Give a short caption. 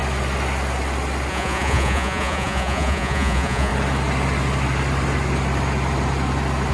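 Jensen wood chipper's engine running steadily.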